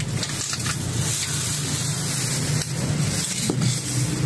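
Crinkling of a black plastic garbage bag being lifted and handled, over a steady rushing background noise.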